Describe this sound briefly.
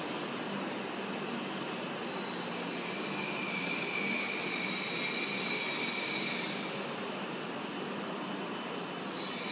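Hokuriku Shinkansen train (E7-series type) running in along the platform and slowing.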